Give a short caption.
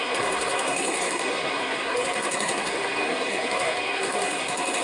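Moulinex electric hand mixer running steadily, its beaters whisking egg whites and sugar into meringue in a glass bowl.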